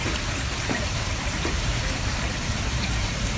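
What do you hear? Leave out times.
Water trickling in a stone garden pond.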